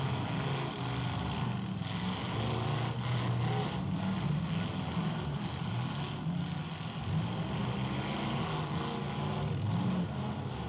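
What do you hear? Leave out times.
Demolition derby cars' engines running and revving together, with occasional bangs as the cars hit one another.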